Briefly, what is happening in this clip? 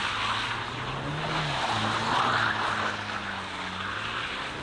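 BMW 320i (F30) turbocharged four-cylinder revving up and down as the car spins a donut on wet asphalt. Its rear wheels hiss as they slip and throw up water. The engine note climbs and falls several times.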